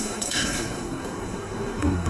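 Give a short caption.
Hands folding and patting a stuffed wheat dough round flat on a stone countertop: soft handling noises with a few light taps and clicks.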